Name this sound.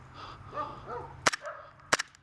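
airsoft pistol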